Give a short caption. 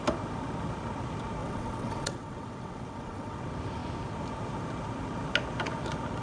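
Irregular light clicks and taps as a replacement battery is pressed into its plastic holder in a controller's battery box and its wiring is tucked in. A steady background hum with a faint tone runs underneath.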